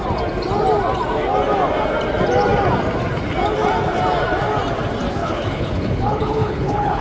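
Basketball shoes squeaking again and again on a hardwood court as players run and cut during live play, with a ball being dribbled and arena crowd chatter underneath.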